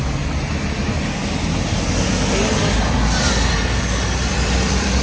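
Road traffic on a busy street: a steady low rumble of passing cars and their tyres.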